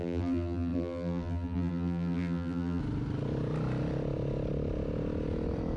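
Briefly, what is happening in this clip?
Yamaha WR250F's 250 cc four-stroke single-cylinder engine running under way, heard from the rider's own bike. Its pitch holds, drops off and climbs again over and over as the rider works the throttle through the gears.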